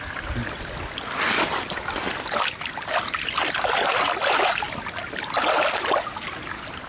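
Hand rinsing a muddy toy figurine in a shallow running stream, with irregular splashing and sloshing from about one and a half seconds in until near the end, over the steady trickle of the stream.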